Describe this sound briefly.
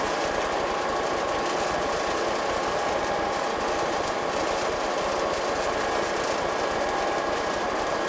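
Class 219 diesel locomotive running, heard inside its driver's cab: a steady engine drone mixed with wheel and rail noise, a few steady high tones over it, and faint ticks from the track.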